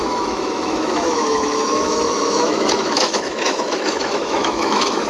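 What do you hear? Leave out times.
Automated side-loader garbage truck running its hydraulic arm to lift and tip a wheeled trash cart into the hopper: the truck's engine and hydraulics hum steadily.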